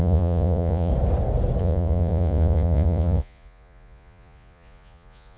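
Wind blowing across a head-mounted GoPro microphone, a loud steady noise that cuts off abruptly about three and a half seconds in. After it comes a faint outdoor background with a few soft clicks.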